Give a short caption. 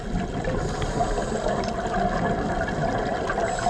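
Underwater sound picked up by a diving camera in its housing: a steady rushing, gurgling wash of water noise, changing abruptly a couple of times.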